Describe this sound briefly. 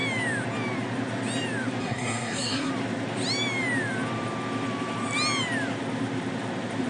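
A litter of week-old kittens mewing.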